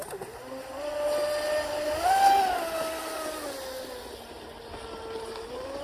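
Deltaforce 35 fast electric RC boat running at speed on a 4S lipo, its TP 4060 brushless motor giving a steady whine. The pitch rises to a peak about two and a half seconds in, sags around five seconds, then climbs again as the throttle comes back on.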